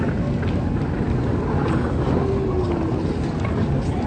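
Wind rumbling on a handheld phone microphone over the general ambience of a busy pedestrian street, with a faint falling tone a little past the middle.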